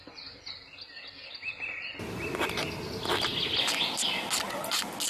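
A small metal hand shovel scraping up and tipping loose sand into a plastic toy trailer, with a rustle of grains and a clatter of little clicks that starts about a third of the way in. Birds chirp faintly throughout, with a quick run of short chirps near the end.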